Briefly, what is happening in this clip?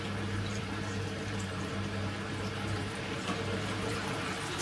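Samsung front-loading washing machine on a towels cycle: water sloshing as the drum turns the wet towels, over a steady low hum.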